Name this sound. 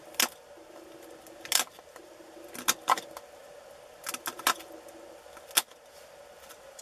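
knife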